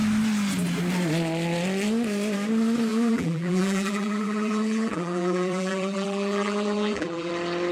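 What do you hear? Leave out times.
Rally car engine on a gravel stage.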